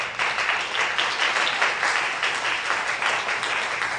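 Audience applauding: a burst of many people clapping that begins suddenly just after the start and holds steady.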